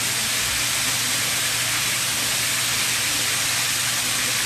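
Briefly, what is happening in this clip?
Breaded chicken tenders deep-frying in hot oil in a stainless steel pan: a steady sizzle.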